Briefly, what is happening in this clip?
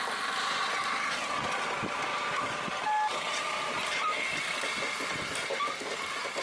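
Road traffic heard from a moving cycle rickshaw: a steady mix of vehicle noise.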